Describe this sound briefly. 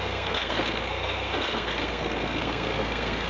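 Tractor engines running steadily: a John Deere farm tractor pulling, with a child's small-engined mini tractor in tow, hauling it out of deep mud.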